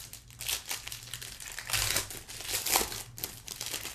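Gold foil wrapper of a 2018 Gold Standard football card pack crinkling in several short bursts as it is handled and opened by hand.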